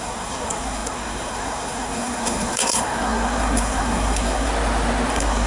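A training clicker gives one sharp click about two and a half seconds in, as the pony noses the basket handle, followed by a few fainter ticks. A low rumble grows louder through the second half.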